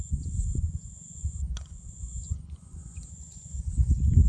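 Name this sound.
water splashing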